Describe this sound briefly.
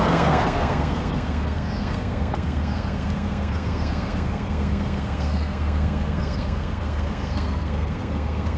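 City street ambience: a low, uneven rumble of traffic.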